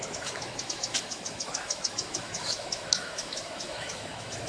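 Floodwater running in a steady rush, with an insect chirping in a quick, even pulse, about six chirps a second. There is one sharp click a little past the middle.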